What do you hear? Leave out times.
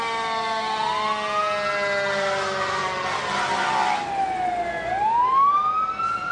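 Fire engine sirens: several overlapping wails rising and falling in pitch, with a fast warbling yelp mixed in. A loud wail peaks and slides down.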